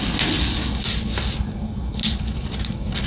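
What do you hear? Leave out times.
Handling small clear plastic storage containers of diamond painting drills: scattered sharp clicks of lids being fitted and pressed, with light plastic crinkling.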